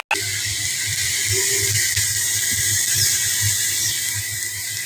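Aloo paratha frying in oil on a tawa: a faint, steady sizzle and hiss. A brief louder noise at the very start cuts off abruptly about a quarter second in.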